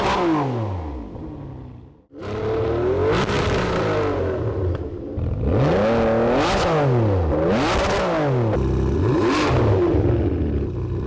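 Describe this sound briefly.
Ferrari 599 GTB's V12 revved hard in neutral, about eight sharp blips that each climb and fall back, heard in short clips through an aftermarket valvetronic catback exhaust.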